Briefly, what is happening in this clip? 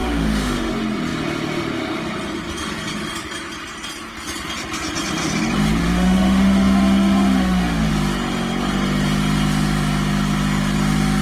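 Small gasoline engine of a yellow walk-behind landscaping machine running fast.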